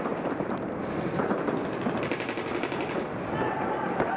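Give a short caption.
Paintball markers firing in rapid, nearly continuous strings from several players at once, the shots overlapping into a dense clatter, with voices shouting over it.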